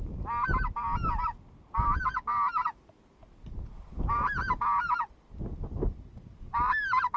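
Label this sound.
goose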